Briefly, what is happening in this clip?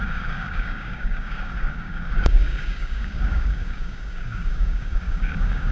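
Wind buffeting an action camera's microphone and a snowboard sliding and scraping over packed snow on a downhill run.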